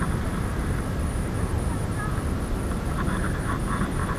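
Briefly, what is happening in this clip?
Bicycle ridden fast along a tarmac path: wind on the microphone and a low rolling rumble.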